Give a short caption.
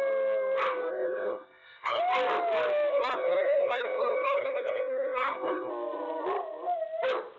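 Weimaraners howling in a chorus of overlapping voices.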